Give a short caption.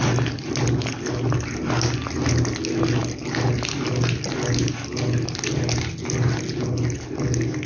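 Several one-month-old American Staffordshire terrier puppies eating soft wet food from a shared plate: a continuous run of small wet smacking, lapping and chewing clicks, over a low steady hum.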